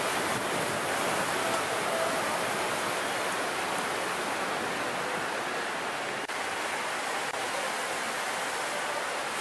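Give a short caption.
Cars driving through a flooded street, tyres splashing through deep standing water, under steady wind noise on the microphone.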